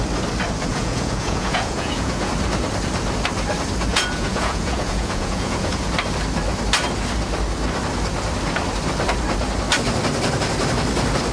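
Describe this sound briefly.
Cab of a narrow-gauge steam locomotive on the move: a loud, steady rumble and hiss.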